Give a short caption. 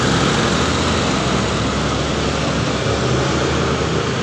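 A motor vehicle engine running steadily, with street traffic noise.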